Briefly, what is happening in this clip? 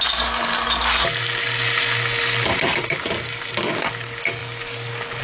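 A fork beating eggs in a glass bowl with quick clinks.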